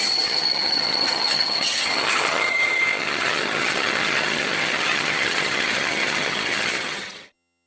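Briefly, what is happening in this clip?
Freight cars of a manifest train rolling past: a steady rumble of steel wheels on rail with scattered clacks.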